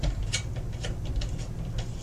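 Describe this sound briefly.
Light, irregular clicks and ticks as a wire is seated and a screw terminal is tightened down on a DSC PowerSeries alarm panel's terminal strip, over a faint steady low hum.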